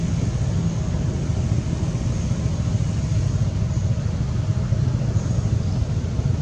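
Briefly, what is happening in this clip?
Steady outdoor background rumble, like distant road traffic.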